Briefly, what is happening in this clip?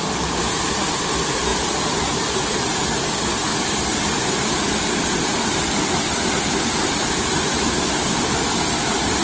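Waterfall pouring into a pool.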